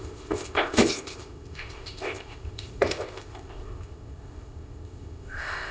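A handful of light clinks and knocks of small hard objects being handled, the sharpest about a second in and again about three seconds in, followed by a short faint tone near the end.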